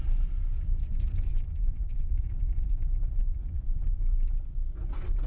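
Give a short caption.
Car driving on a bumpy unpaved dirt road, heard from inside the cabin: a steady low rumble of engine and tyres with scattered rattles and knocks from the rough surface.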